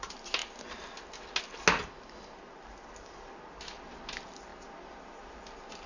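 Small parts being handled during assembly of an indicator unit: a few light clicks and one sharper knock about one and a half seconds in, then faint scattered ticks.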